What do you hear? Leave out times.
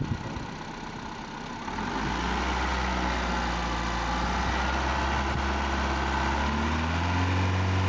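Honda Civic's 1.8-litre R18A2 i-VTEC four-cylinder petrol engine idling steadily, with a few dull thumps.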